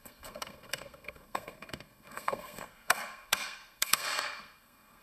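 Plastic clicks and snaps as a Honda Civic side-mirror cap is worked loose from its clips by hand. The loudest sharp snaps come in a cluster about two and a half to three and a half seconds in, followed by a brief scraping rub as the cap pulls free.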